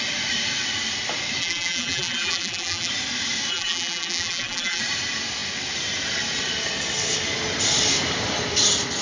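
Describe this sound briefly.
Deutsche Bahn ICE high-speed train passing close by at speed.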